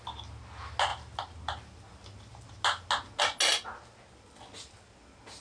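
A knife blade tapping and scraping against a stainless steel plate as it cuts through soft semolina-potato dough, giving a series of sharp metallic clicks, the loudest pair about three and a half seconds in.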